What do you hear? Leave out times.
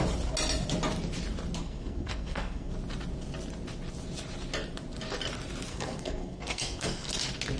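Diamond painting canvas being handled: rustling and crinkling as it is smoothed with a hand tool and its paper edges are folded and lifted, with scattered taps and clicks.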